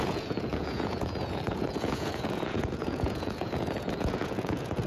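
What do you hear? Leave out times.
Many fireworks and firecrackers going off at once: a dense, unbroken crackle of bangs and pops.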